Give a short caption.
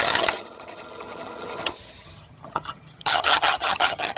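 A drill press motor runs with a steady hum.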